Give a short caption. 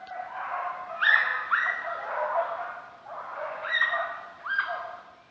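Hunting hounds, an American foxhound and veadeiro dogs, baying in long overlapping calls that each start with a sharp upward swoop, as they give voice on a deer they have put up.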